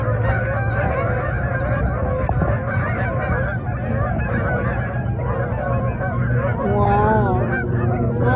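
A flock of Canada geese honking in flight, many faint overlapping calls at once, the birds having just been flushed off their island. One short sharp click comes about two and a half seconds in.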